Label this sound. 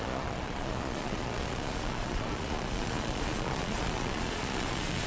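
freight train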